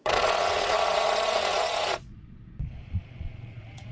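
Cordless drill driving a decking screw into a 2x4, running steadily for about two seconds and then stopping abruptly, followed by a few faint knocks.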